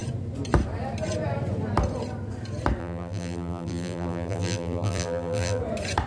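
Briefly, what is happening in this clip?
A knife cutting and scraping through a large mullet on a wooden chopping board, with frequent sharp, irregular taps of the blade against the board over a steady low background noise.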